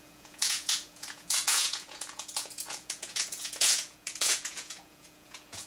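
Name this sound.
plastic packaging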